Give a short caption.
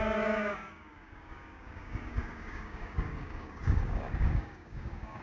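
Two 50cc two-stroke scooters, a Piaggio Zip SP and one with a rotary-disc-valve Minarelli engine, racing side by side at full throttle.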